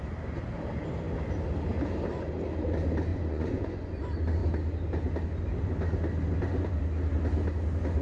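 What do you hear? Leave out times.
A diesel passenger train passing close by, its diesel engine droning and its wheels running on the rails.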